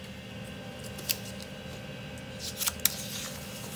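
A sheet of paper being handled and moved on a tabletop: a few light clicks, one about a second in and three close together near three seconds, followed by a short rustle, over a faint steady hum.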